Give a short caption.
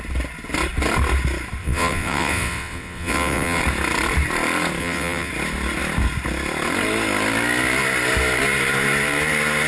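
Dirt bike engine revving up and down in short bursts as it climbs a rocky trail, with thumps and clatter from the bike jolting over rocks.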